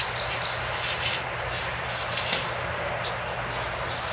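Short, high bird chirps over a steady low hum, with a faint tap about two and a half seconds in.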